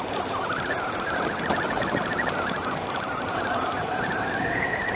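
Triumph Tiger 900 three-cylinder engine running under way on a stony dirt track, with a steady rush of wind and tyre noise. A high whine in its note climbs gradually, and a couple of sharp clicks come about two seconds in.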